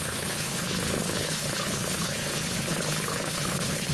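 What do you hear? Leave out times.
Adult tabby cat purring softly and steadily while being stroked, the low purr rising and falling with each breath.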